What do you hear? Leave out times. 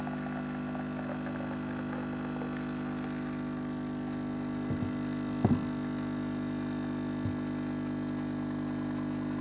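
Clicks and knocks of a Nespresso capsule being handled and loaded.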